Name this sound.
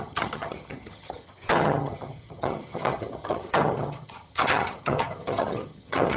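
door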